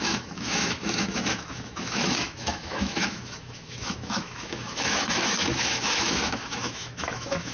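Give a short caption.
Cardboard takeout box and brown paper bag being handled: flaps opened, paper rustling and crinkling, with irregular knocks and clicks from the packed containers.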